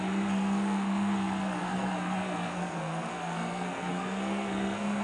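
Super stock John Deere pulling tractor's turbocharged diesel engine running flat out under load as it pulls the sled. Its steady pitch sags a little midway, then climbs back.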